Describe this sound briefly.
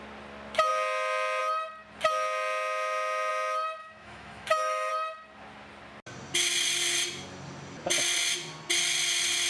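Motorcycle horns sounded in alternating sets of three or four blasts. One set is the Honda Shadow 1100's original twin electric horns, giving a two-note beep. The other is the Euroblast 142 dB semi-air horn, giving a lower, harsher and brassier single-note blare.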